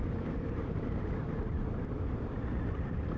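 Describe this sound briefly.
Yamaha Ténéré motorcycle engine running steadily at riding speed, with wind buffeting the side-mounted camera's microphone.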